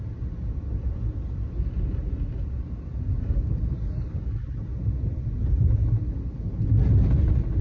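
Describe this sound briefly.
Steady low rumble of a moving passenger train heard from inside the coach.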